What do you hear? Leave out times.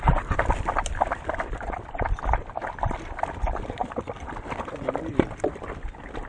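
Dogs panting right at the microphone, mixed with many short clicks and scuffs as they move about.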